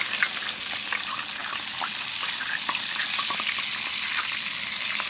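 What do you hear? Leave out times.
Flour-dredged river fish, perch among them, frying in hot oil in a pan: a hissing sizzle with crackling pops.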